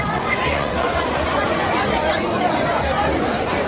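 Steady hubbub of a large crowd of runners and spectators, many voices talking at once.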